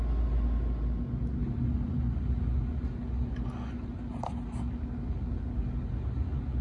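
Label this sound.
room hum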